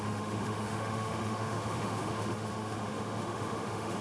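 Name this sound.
vehicle engine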